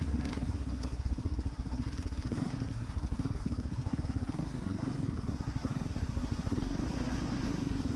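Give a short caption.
Sport ATV engine running under throttle while riding a dirt trail, heard from on board, its pitch rising and falling as the rider works the throttle.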